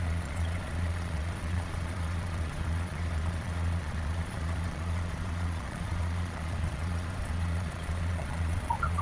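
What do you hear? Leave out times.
Hyundai i10 Grand's 1.2-litre Kappa four-cylinder engine idling steadily, a low even hum, with the headlights and air conditioning switched on as load on the newly refitted alternator.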